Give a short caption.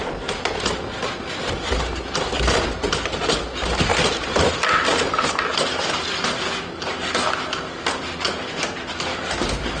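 Boston Dynamics Spot quadruped robot working a door: a steady motor hum with scattered clicks and knocks.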